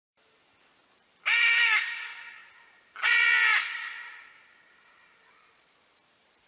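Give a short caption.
Macaw squawking.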